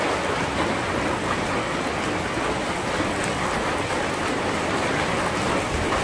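Steady rain falling on a corrugated roof overhead, a continuous even hiss.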